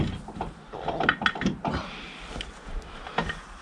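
Scattered light knocks and clunks as a SAME tractor's front wheel is handled and fitted onto its hub.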